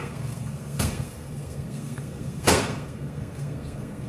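Three sharp knocks over a steady low hum, the loudest knock coming a little under two and a half seconds in.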